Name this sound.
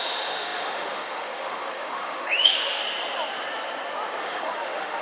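crowd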